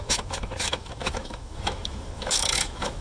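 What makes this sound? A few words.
ratchet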